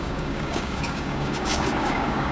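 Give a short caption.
A zip tie being pulled tight around a thin microphone cable on a car's windshield pillar: a few short zipping rasps and clicks.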